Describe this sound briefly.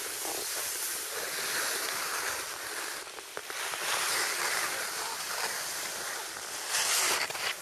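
Skis sliding over packed snow: a steady hiss of the edges on the groomed surface.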